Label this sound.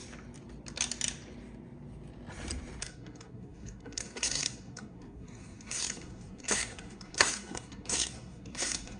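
ratcheting screwdriver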